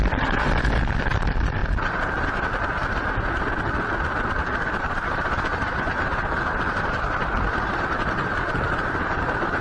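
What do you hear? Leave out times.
Steady outdoor noise from fixed rooftop cameras, a strong low rumble with a hissing band over it.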